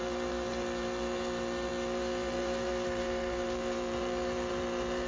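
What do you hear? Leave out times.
Breville Barista Express's vibratory pump humming steadily as it pushes water through the coffee puck during an espresso extraction.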